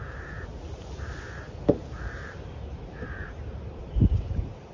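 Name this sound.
crow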